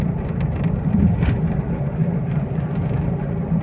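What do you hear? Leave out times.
Car cabin noise while driving slowly: a steady engine hum and road rumble from inside the car.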